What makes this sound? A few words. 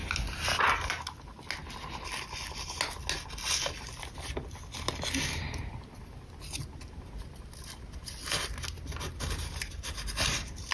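aluminium foil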